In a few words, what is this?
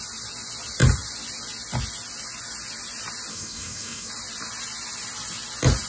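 baby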